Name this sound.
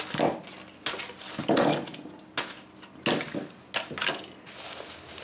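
grain pouring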